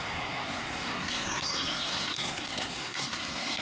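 Woodland outdoor ambience: a steady background hiss with a few faint bird chirps and scattered small clicks.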